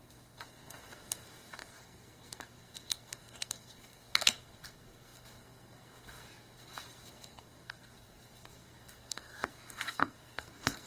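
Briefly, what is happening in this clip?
Handling noise as an iPhone is worked into a rubbery Speck SpeckSkin case: irregular clicks, taps and short scratchy rubs of the case against the phone.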